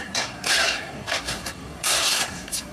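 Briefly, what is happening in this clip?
Laser-cut 3 mm mild steel plates clanking and clinking against each other and the cutting bed's steel slats as they are picked up and turned, in scattered clusters, over a steady low hum.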